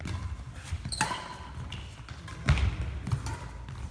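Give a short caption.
Badminton doubles rally.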